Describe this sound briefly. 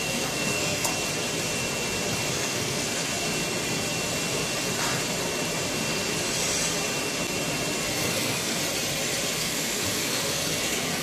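Steady rushing machinery noise in a workshop, with louder bursts of high hissing several times.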